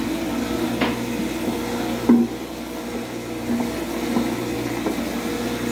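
Steady hum of bakery machinery, with a few light knocks and one louder knock about two and a half seconds in, as batter is poured from a steel mixer bowl into a plastic basin of flour.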